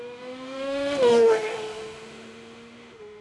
Gold Cup 2020 ... Sidecars practice ... dpa bag MixPre3 ...